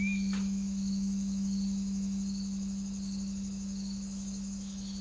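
Soft ambient background track: a steady low drone with cricket-like chirping over it, groups of three short chirps at the start and again near the end, the whole slowly fading out.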